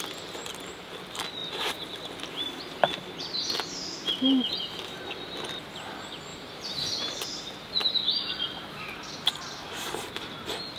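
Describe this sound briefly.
Small songbirds chirping and trilling again and again over a steady outdoor background, with scattered close clicks and taps of eating: a wooden spoon against a metal mess tin, and chewing of marinated crab and rice.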